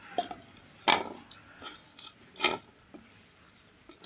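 Puppies eating cooked rice off the ground, with a handful of short, sharp noises, the loudest about a second in and again a little past the middle.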